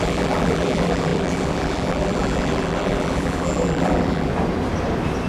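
Passenger train carriages moving along a station platform, giving a steady, even noise.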